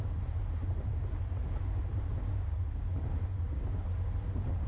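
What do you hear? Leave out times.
Wind buffeting the microphone of a handlebar-mounted camera on a road bike moving at race speed: a loud, steady low rumble.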